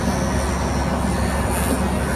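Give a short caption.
Handheld electric animal clippers running with a steady hum as they cut through the belly and chest wool of a German angora rabbit.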